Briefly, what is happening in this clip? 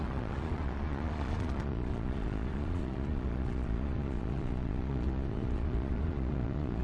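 Road traffic passing close by: a continuous wash of car and heavier vehicle noise with a low rumble, swelling and easing as vehicles go by.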